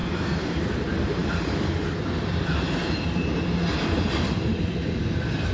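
CSX intermodal freight train's well cars and trailer-carrying flatcars rolling past at speed: a steady rumble and clatter of steel wheels on the rails.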